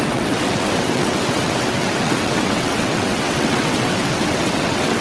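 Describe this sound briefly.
Whitewater of a creek rushing and cascading over a waterfall into a rock canyon: a loud, steady rush of water.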